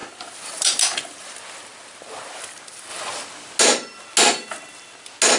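Click-type torque wrench on a motorcycle's front axle, giving about six sharp metallic clicks at uneven intervals, including a quick double click about half a second in. The clicks are the wrench releasing at its 108 setting, the sign that the axle has reached its specified torque.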